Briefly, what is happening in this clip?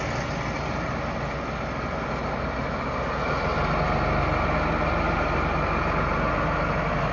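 A John Deere 8400T track tractor's six-cylinder diesel engine running.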